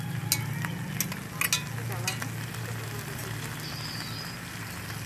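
Pork, sausages and vegetables sizzling on a hot tabletop grill plate, with a few sharp crackles in the first couple of seconds, over a low steady hum.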